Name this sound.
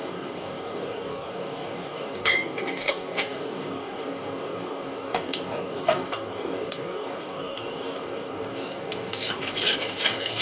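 spatula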